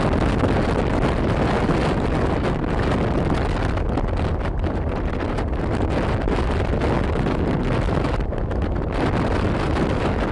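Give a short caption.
Wind rushing over the microphone of a phone carried on a motorbike riding at speed, a loud steady roar of noise with the bike's running noise mixed in. It fluctuates a little but never lets up.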